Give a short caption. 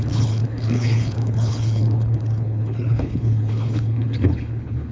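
Fishing boat's outboard motor idling with a steady low hum, with scattered light clicks and knocks over it.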